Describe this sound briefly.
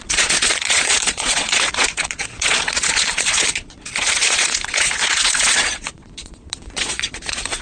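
Hand-handled packaging being unwrapped: rustling cardboard and foam.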